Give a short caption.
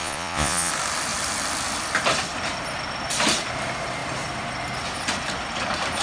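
Peterbilt 320 garbage truck's engine running at the curb.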